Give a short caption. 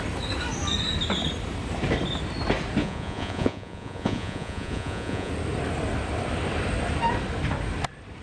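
Indian Railways passenger coach running around a curve: a steady rumble and rattle of wheels and bogies on the track.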